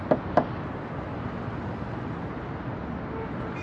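Three quick knuckle knocks on a car's roof, the first the loudest, followed by a steady low background hum.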